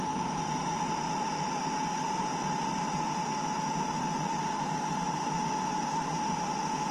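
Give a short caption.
Hand-held propane torch burning steadily while heating a copper pipe fitting for soldering: a constant hiss with a steady tone over it.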